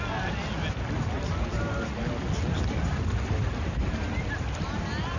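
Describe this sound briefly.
Wind buffeting the microphone in a steady low rumble.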